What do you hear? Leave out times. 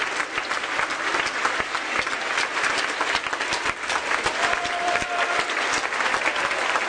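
Steady applause from a large crowd, many hands clapping in a dense, even clatter.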